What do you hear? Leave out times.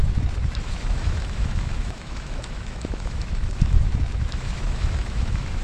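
Steady rain falling, an even hiss dotted with the ticks of single drops.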